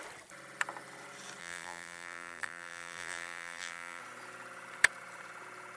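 Splash in the water at the start, then an electric trolling motor humming steadily, shifting to a slightly different pitch about one and a half seconds in. A few sharp clicks cut through, the loudest about four and a half seconds in.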